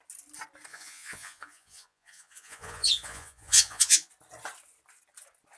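Budgerigars chirping: scattered short, high chirps and squeaks, loudest in a quick cluster of sharp calls about three and a half seconds in, with a low rumble under them from about two and a half seconds in.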